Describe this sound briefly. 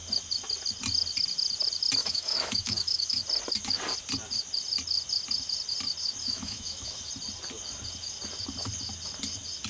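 A steady chorus of night insects, with a fast pulsing trill over continuous high-pitched tones. Irregular low thumps and knocks sound through it.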